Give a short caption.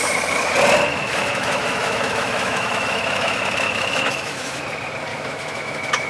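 Diesel engine of a 6x6 truck-trial truck working under load as it crawls out of a mud pit, with a high steady whistle over the engine note.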